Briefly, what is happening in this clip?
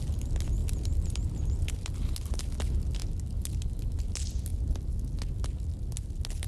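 A fire burning, crackling with frequent irregular sharp pops over a steady low rumble.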